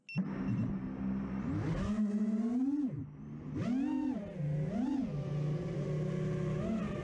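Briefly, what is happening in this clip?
Four brushless motors of a 6S FPV racing quadcopter (1922KV Hyperlite motors, Butter Cutter props), heard from the onboard camera.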